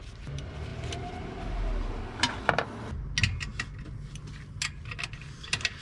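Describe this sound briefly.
Hand wrenches and sockets clicking and clinking against metal engine parts in irregular knocks while bolts on the PCV system are worked loose.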